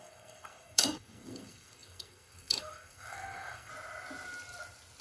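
Metal spatula stirring fried noodles in a metal wok, knocking sharply against the pan about a second in and again near the three-second mark. A faint drawn-out sound follows in the background.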